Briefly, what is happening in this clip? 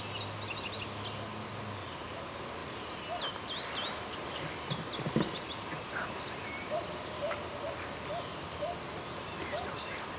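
Field ambience of many birds singing short chirps and trills over a steady high insect drone.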